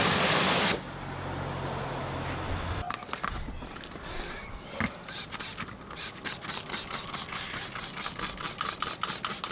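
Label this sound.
machine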